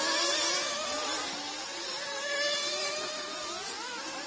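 Several 1/8-scale nitro RC buggy engines whining at high revs, their pitches rising and falling independently as the cars accelerate and back off.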